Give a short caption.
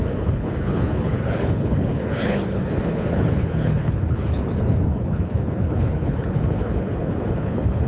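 Riding a motorcycle, heard from a bike-mounted action camera: the engine runs steadily under road noise, with other motorcycles and cars in the traffic around it.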